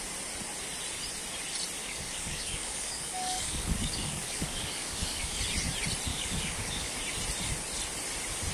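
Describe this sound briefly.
Forest ambience: scattered bird chirps over a steady high-pitched hiss.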